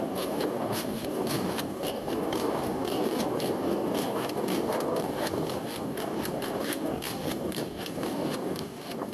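Spinning reel being cranked steadily while reeling in a small fish, its gears whirring with rapid clicking throughout.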